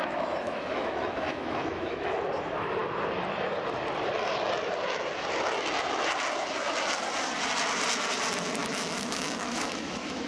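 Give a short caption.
Sukhoi Su-30MKM fighter's twin AL-31FP turbofan jet engines running loud and continuous through aerobatic manoeuvres. The tone sweeps up and down again and again as the jet moves about overhead.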